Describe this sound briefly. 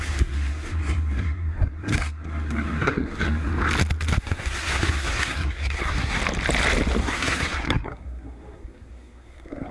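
Breaking surf whitewater rushing over a board-mounted action camera, with heavy low buffeting.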